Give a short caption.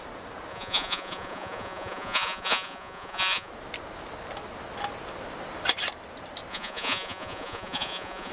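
Metal tongs clinking and tapping against a canned solid-fuel burner, its steel tray and a kettle: a scattering of sharp metallic clicks and clinks, a dozen or so, over a steady background hiss.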